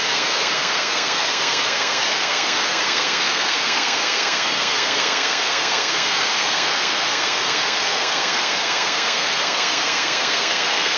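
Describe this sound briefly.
Steady rushing of water from a gorge stream, an even, unbroken noise.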